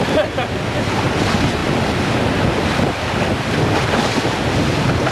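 Whitewater rapids rushing steadily around a raft, with wind buffeting the microphone.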